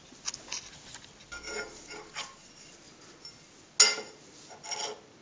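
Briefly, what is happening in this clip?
A cast-aluminium Mini cylinder head plate and other metal pieces handled on a steel workbench.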